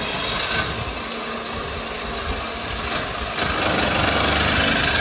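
Ceiling fan running overhead: a steady rush of moving air with a low, uneven rumble as the draught buffets the microphone, growing louder about three and a half seconds in.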